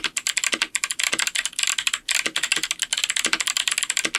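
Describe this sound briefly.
Fast two-handed typing on a mechanical keyboard with Kailh BOX Summer clicky switches, GMK ABS keycaps, an FR4 plate and an aluminium case.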